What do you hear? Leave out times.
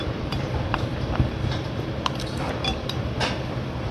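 Stainless steel spoon and chopsticks clinking now and then against a stainless steel rice bowl while rice is scooped and eaten, over a low steady hum.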